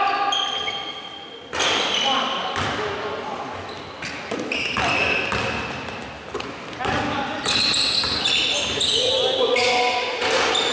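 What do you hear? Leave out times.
Live basketball play on a hardwood gym floor: a ball bouncing with sharp knocks, short high sneaker squeaks, and players' shouts, all echoing in a large hall.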